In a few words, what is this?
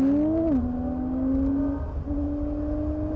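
car engine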